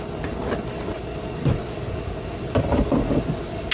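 Mung bean stew simmering in a wok, coming up to the boil: a few sharp bubbling pops, the loudest near the end, over a faint steady hum.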